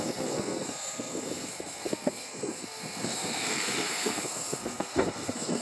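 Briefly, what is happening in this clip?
Electric 450-size RC helicopter flying 3D aerobatics.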